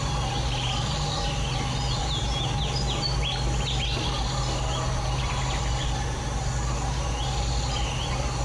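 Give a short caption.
Outdoor background: a steady low rumble with birds chirping here and there.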